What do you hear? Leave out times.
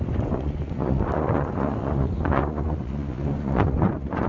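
Wind buffeting the microphone while riding at speed, over the low rumble of skateboard wheels rolling on asphalt.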